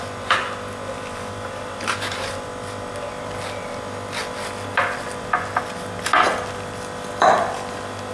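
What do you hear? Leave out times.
A knife cutting through a watermelon on a serving tray.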